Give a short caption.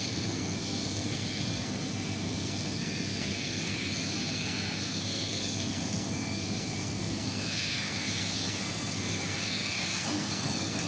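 Steady rumble and high whine of aircraft turbine engines on an airport apron.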